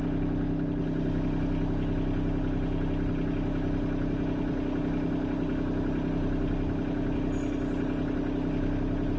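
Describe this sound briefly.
Kubota LX compact tractor's diesel engine idling steadily.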